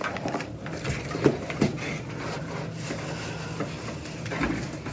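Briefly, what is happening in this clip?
Cardboard box and packaging being handled while unpacking: scattered rustles and light knocks as the box flaps are opened and the plastic-wrapped item inside is shifted.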